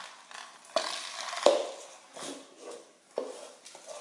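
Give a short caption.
A small dog playing with a cup on a tiled floor, biting it and knocking and scraping it along: irregular clatters and scrapes.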